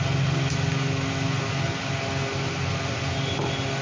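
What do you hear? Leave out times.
Screwdrivers and the marble cutter's motor housing being handled on a workbench: a few light knocks and clicks.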